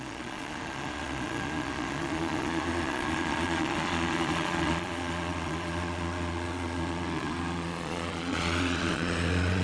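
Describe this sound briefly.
Engines of trucks and buses labouring uphill past close by, one vehicle after another, each a heavy, steady engine note under load with its pitch rising and falling as it works up the slope. The sound changes abruptly several times where one vehicle gives way to the next.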